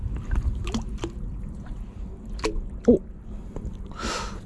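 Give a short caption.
Wading in shallow, muddy river water: water trickling and sloshing around the legs, with a few sharp knocks as a fishing rod used as a staff is jabbed into the mud bottom.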